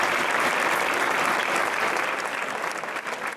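Crowd applauding, the clapping fading away over a few seconds.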